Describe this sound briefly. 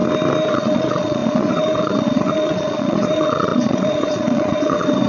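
Electric hand mixer running at its highest speed: a steady motor whine with the beaters churning through eggs and sugar in a metal bowl. The batter is being whipped until it is thick, pale and holds a trail.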